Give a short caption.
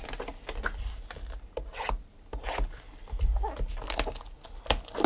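Clear plastic shrink wrap being torn and peeled off a cardboard trading-card box: irregular crinkling and tearing, with taps and scrapes from the box being handled.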